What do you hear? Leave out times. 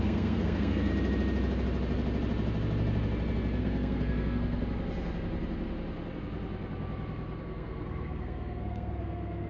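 Maytag Bravos XL top-load washing machine spinning its drum at top speed, about 1,000 rpm, with a steady whir.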